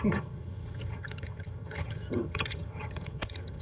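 Scattered sharp clicks and small knocks from handling a dismantled speaker driver and a hand tool on a wooden table, with one louder knock about three and a half seconds in, over a steady low hum.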